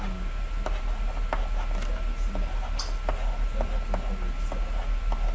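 Light, irregular clicks of a stylus tapping a tablet screen during handwriting, two or three a second, over a steady low electrical hum.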